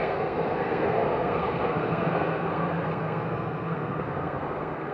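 Airbus A350-1000's Rolls-Royce Trent XWB engines at low thrust as the jet flares just before touchdown: a steady rushing noise that slowly fades as the airliner moves away down the runway, with a faint low hum joining about two seconds in.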